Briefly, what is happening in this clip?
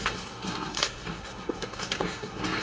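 Portuguese Podengo Medio puppies play-fighting: a steady clatter of small claws and paws scrabbling and knocking on a hard plastic tub.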